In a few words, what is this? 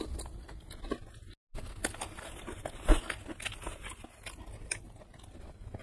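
chewing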